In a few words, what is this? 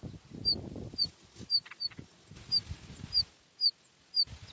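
chirping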